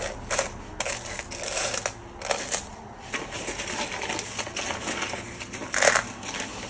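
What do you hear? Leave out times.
Small pieces of crushed glass being spread and pushed around by hand on a glass pane: a continual patter of little clinks and scrapes.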